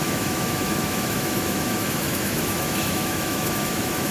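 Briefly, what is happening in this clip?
Steady cabin noise inside a Boeing 777-300ER on final approach: the GE90-115B engines' drone and rushing air, with two steady high tones over it.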